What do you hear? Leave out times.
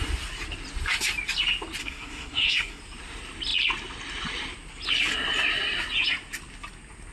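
A dog eating rice, with chewing and licking sounds and small clicks.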